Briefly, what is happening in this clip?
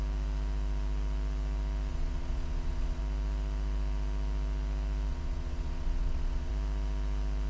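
Steady electrical mains hum with a faint hiss, unchanging throughout: electrical noise picked up in the recording chain.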